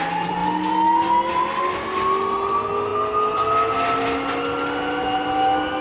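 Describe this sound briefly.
BYD K9M electric bus's in-wheel traction motors whining as the bus pulls away and gathers speed.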